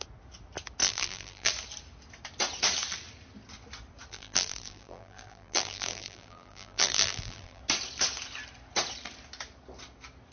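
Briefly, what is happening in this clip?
Airgun Technology Vulcan PCP air rifle fired in rapid succession.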